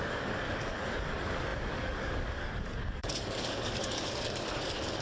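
Loud, steady rushing noise with no distinct voices, broken by a sudden cut about two and a half seconds in, after which it carries more hiss.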